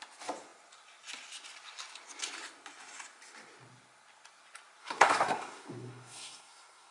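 Pages of a paperback book being turned and pressed flat by hand: paper rustling and swishing in irregular strokes, the loudest page turn about four and a half seconds in.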